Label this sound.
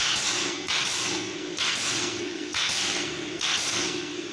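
nail gun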